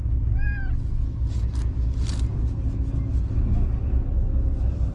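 White stray cat meowing once, briefly, about half a second in, over a steady low rumble of wind on the microphone. A few short rustles follow.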